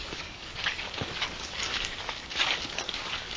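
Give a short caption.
Footsteps and running dogs' paws rustling and crunching through dry fallen leaves and bracken.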